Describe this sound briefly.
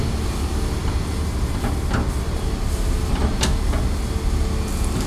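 Volvo long-reach demolition excavator's diesel engine running steadily under hydraulic load, with a few sharp cracks and knocks of brick masonry breaking and falling as the bucket tears at the wall.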